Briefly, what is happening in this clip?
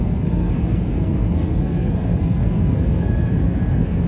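Airliner cabin noise heard from a window seat: a steady low rumble of engines and airflow with a constant hum.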